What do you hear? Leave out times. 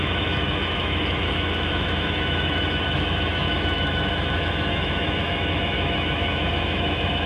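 HO scale model freight train, a string of hopper cars, rolling past on the track with a steady whir of wheels on rails.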